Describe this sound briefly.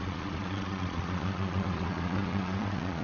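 A motor running steadily in the background: an even, low engine drone that holds the same pitch throughout.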